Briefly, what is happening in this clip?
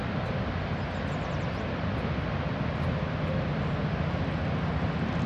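Steady, low rumbling roar of the American Falls at Niagara heard from a distance, even and unbroken.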